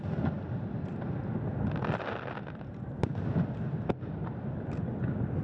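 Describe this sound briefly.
Aerial firework shells bursting.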